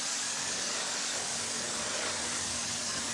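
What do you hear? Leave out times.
Hot-water pressure washer running: a loud, steady hiss of the spray jet over a low, even hum.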